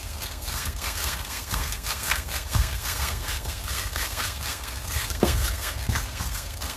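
A gloved hand kneading seasoned raw pork in a stainless steel bowl, working the doenjang and red pepper powder into the meat. The plastic glove crinkles and the wet meat squishes in quick, irregular strokes.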